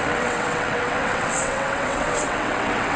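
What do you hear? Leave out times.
City street traffic noise: a steady wash of passing cars, with a few short hissing sounds.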